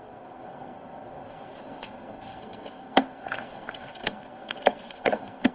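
Sewer inspection camera and its push cable being pulled back through a cast iron sewer pipe: a steady background noise with a run of about six sharp knocks and clicks in the second half.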